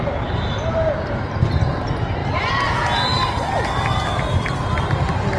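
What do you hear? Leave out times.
Volleyball hall ambience: thuds of volleyballs being hit and bouncing over a steady babble of many voices, with short high squeaks scattered through.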